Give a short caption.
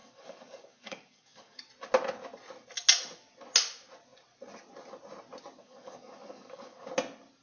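Metal clicks and clinks of an L-shaped wrench and loose bolts on a washing machine's steel mechanism plate as the bolts are unscrewed and lifted out.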